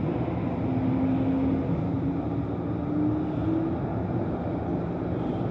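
A tram running along its tracks, heard from inside the car: a steady rumble of wheels on rails, with a faint motor whine that climbs slowly in pitch.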